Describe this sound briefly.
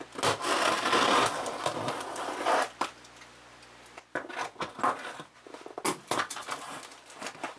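Cardboard shipping box being torn open by hand.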